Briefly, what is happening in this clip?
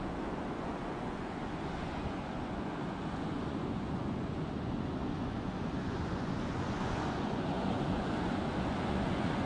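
Surf breaking and washing up a sandy beach.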